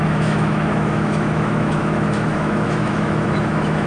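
Sawmill machinery running steadily with no cut under way: a loud, even hum with faint ticks about once a second.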